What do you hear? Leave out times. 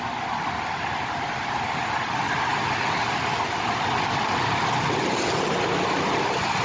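Road traffic driving through a concrete highway tunnel: pickups, cars and a truck passing close by in a dense, steady drone of engines and tyres.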